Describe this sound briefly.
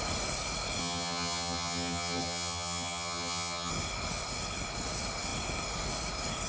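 Hammer striking a steel pin punch to drive seized parts out of a rusted stapler mechanism: a long, irregular series of sharp metallic strikes, some ringing briefly.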